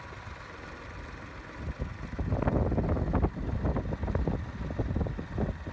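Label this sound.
forklift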